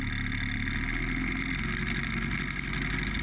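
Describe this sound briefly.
BBV2+2 hovercraft's engine and propulsion fan running steadily under way, loud and close, with slight changes in pitch as the throttle varies.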